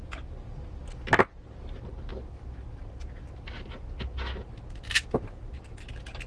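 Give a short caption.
Small screws and plastic parts being handled and fitted by hand during assembly of an RC crawler transmission: scattered light clicks and metallic clinks with some scraping, over a low steady hum.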